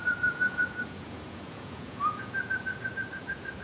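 A high trilled whistle, heard twice: the first trill runs on until about half a second in, and the second starts with a short upward slide halfway through. Each pulses evenly about seven times a second at one steady pitch.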